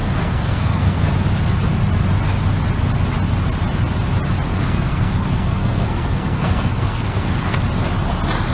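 Strong wind blowing across the microphone, over a steady low hum.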